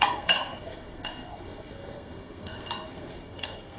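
Chopped onion and tomato being mixed by hand in a glass bowl, with about six sharp, ringing clinks as metal bangles and a ring knock against the glass.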